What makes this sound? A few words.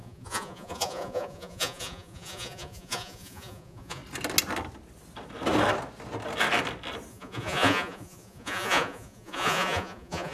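drain hose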